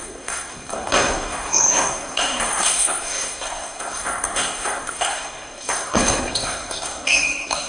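Table tennis balls clicking off rackets and tables in an irregular patter, with two heavier knocks, one about a second in and one about two-thirds through. A few short, high squeaks, typical of shoes on the court floor, come through between the hits.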